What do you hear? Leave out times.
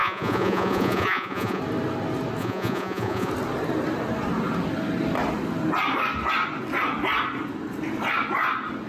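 A Maltese dog barking in short, sharp groups of one to six barks over the steady noise of a vacuum cleaner running: scared barking at the vacuum.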